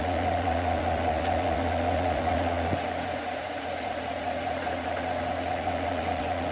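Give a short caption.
Chevrolet Corvette Stingray's 6.2-litre LT1 V8 idling with a steady hum.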